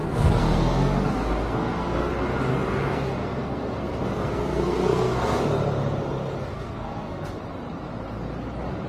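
Road traffic: a motor vehicle's engine running close by, swelling about four and a half seconds in and then easing off.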